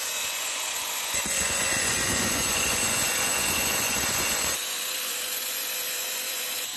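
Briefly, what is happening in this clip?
Angle grinder cutting a ceramic floor tile.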